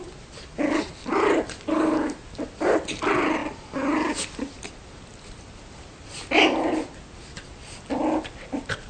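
Australian Terriers growling in play as a mother romps with her young puppies: a quick run of short growls in the first few seconds, then two more further on, with a few light clicks near the end.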